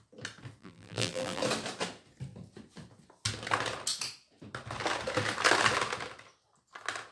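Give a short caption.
Clear plastic bowl clattering and scraping.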